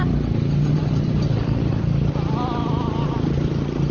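Motorcycle engine running steadily while riding, heard as a continuous low drone, with wind rumble on the microphone.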